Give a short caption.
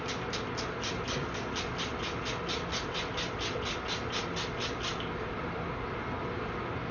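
Small atomizing spray bottle misting freshly sown broccoli seeds.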